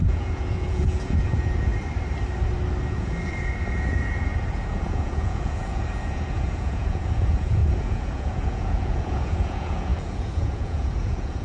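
Learjet 60XR business jet's twin turbofan engines running, a steady rumble with irregular low buffeting and a faint high whine.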